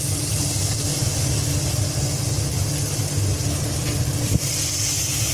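Prawns and onion sizzling in hot oil in a wok under a steady low hum. The sizzle grows louder near the end as water is poured into the hot pan.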